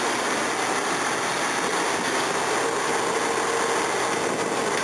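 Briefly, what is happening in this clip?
Diesel locomotive running and rolling toward and past close by, wheels on the rails.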